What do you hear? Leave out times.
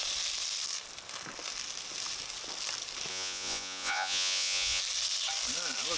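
Asparagus sautéing in a hot cast-iron Dutch oven.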